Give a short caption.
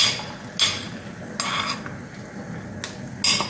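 Fork beating eggs in a ceramic bowl, a run of fast clinks against the bowl.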